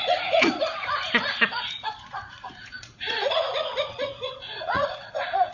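Battery-powered laughing plush toy playing its recorded laugh, a string of rapid 'ha-ha' giggles. It laughs for about two seconds, breaks off for about a second, then laughs again almost to the end.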